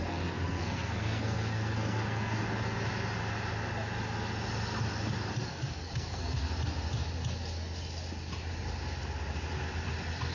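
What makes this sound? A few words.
wheel loader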